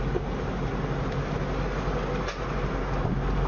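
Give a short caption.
Steady road noise from traffic passing on a multi-lane highway, over a low, even engine hum.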